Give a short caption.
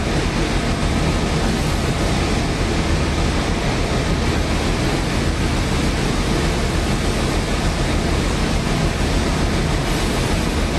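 Steady rumble of a rake of passenger coaches rolling slowly along the rails as they are pushed into the station.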